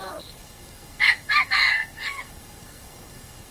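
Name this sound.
rooster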